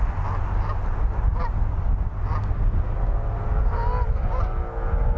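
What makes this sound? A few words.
goose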